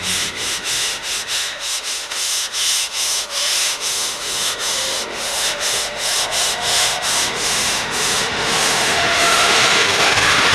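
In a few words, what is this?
paper towel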